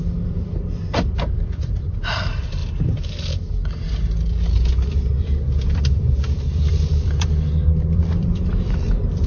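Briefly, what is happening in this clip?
Car driving, its low road and engine rumble heard from inside the cabin.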